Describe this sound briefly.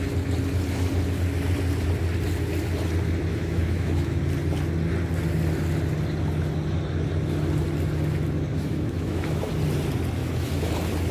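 Steady drone of a motorboat engine out on the water, its pitch drifting slowly, over wind rumbling on the microphone.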